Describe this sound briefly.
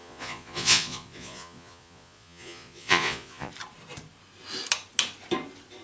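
Handling clatter from a steel stereo-receiver chassis and its transformer, with pliers working at a small circuit board mounted on the transformer: scattered clinks, knocks and short metal scrapes.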